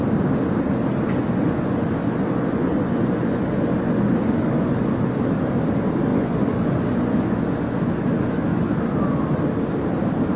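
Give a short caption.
Intense, unbroken chorus of cicadas, a steady high-pitched shrill drone.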